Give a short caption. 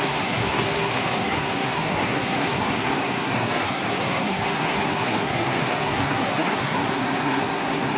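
A waterfall in spate, brown floodwater rushing over broad rock ledges in a steady, loud rush of water.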